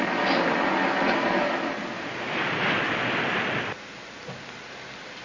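Submarine periscope hoist motor running as the periscope is lowered: a steady mechanical hum with hiss that cuts off abruptly about three and a half seconds in.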